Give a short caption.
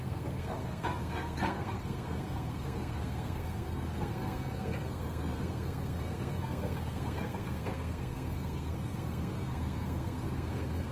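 Large Volvo crawler excavator's diesel engine running steadily under load as it digs and loads broken rock.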